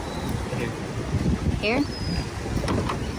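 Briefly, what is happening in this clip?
Wind buffeting the microphone in a gusty low rumble.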